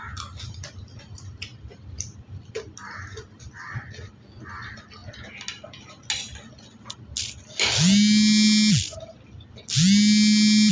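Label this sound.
electric buzz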